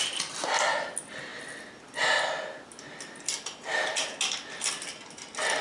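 A man breathing hard to recover after a set of handcuffed push-ups: four long, noisy breaths about a second and a half apart, with a few faint clinks of the handcuffs between them.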